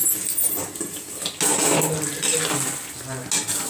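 Metal spatula stirring and scraping thick, simmering spinach gravy in a metal kadhai, with irregular clinks of metal on the pan and some sizzling; the loudest clatter comes about halfway through.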